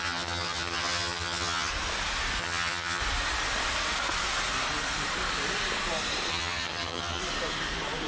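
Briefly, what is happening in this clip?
Outdoor town ambience.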